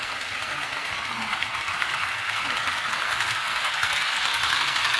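HO scale model train running on the layout's track: a steady rattling whir of wheels and motor that slowly grows louder as the train comes closer.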